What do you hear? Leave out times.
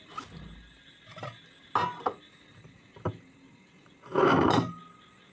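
Glass tumbler and a plate clinking and knocking as they are handled and set together: a string of short clinks, some ringing briefly.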